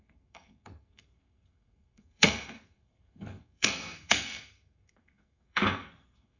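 Hand tools and metal shifter parts being handled on a workbench: a few faint ticks, then about five sharp clacks with a short ring over the next few seconds, the first the loudest.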